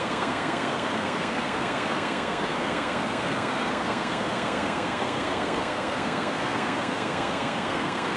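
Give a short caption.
Fast mountain river rushing through a log jam: whitewater making a steady, even rush of noise with no letup.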